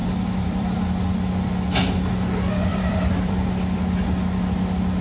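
Steady electrical hum of a SkyTrain car standing at a station, with one sharp click about two seconds in.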